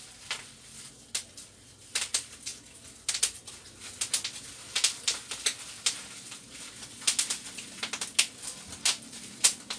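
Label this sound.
clicks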